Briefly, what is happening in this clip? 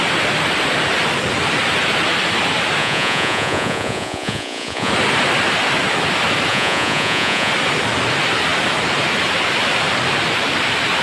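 Stihl MS 382 two-stroke chainsaw at full throttle, ripping lengthwise through a squared timber beam.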